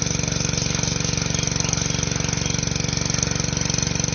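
Small engine of a water pump running steadily at one speed with a fast, even pulse, driving the hose used to wash freshly dug galangal.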